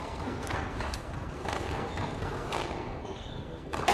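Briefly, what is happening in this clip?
A squash ball being struck by rackets and smacking off the walls of a reverberant court.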